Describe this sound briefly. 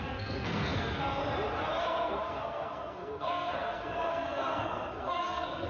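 A futsal match on a wooden sports-hall floor: the ball is kicked and bounces over and over while players shout and call to each other, everything echoing in the large hall.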